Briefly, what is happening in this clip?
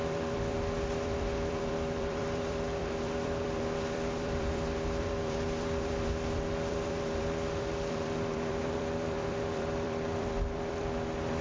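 Boat outboard motor running at a steady cruising pitch, pushing an inflatable boat along the river, with wind and water rush underneath.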